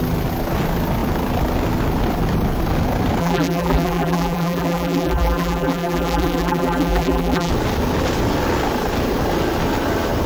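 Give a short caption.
Helicopter lifting off and flying away, its rotor and turbine very loud.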